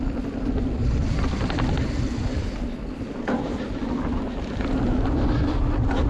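Wind rushing over the camera microphone and tyre rumble from a mountain bike descending a dirt trail, with a few sharp knocks and rattles from the bike over bumps. The noise grows louder about four and a half seconds in as speed builds.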